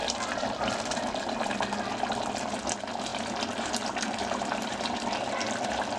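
Spicy mutton liver and tomato gravy sizzling and bubbling steadily in an open aluminium pressure cooker on the stove, with small scattered crackles and pops.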